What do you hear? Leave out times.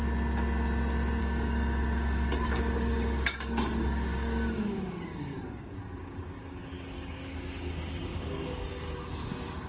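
Leach Sanicruiser rear-loader garbage truck's engine held at steady raised revs, driving the hydraulics while a dumpster is emptied and packed.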